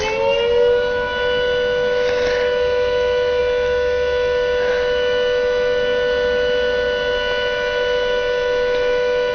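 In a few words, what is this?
siren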